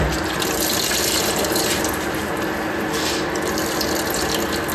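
Grated carrots squeezed by hand, their juice trickling and dripping out into a vessel, after a bump at the start.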